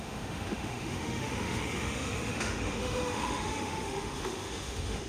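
An electric cart on a paved road: a steady low rumble of tyres, with wind noise, swelling a little in the middle as it comes near.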